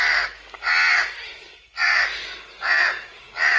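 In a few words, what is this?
cat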